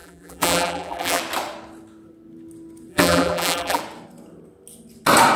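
Nerf foam-dart blaster firing three shots, each a sharp pop that fades over about a second, roughly two to two and a half seconds apart.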